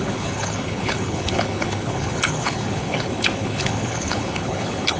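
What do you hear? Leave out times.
Eating sounds from a grilled lizard being picked apart by hand and chewed.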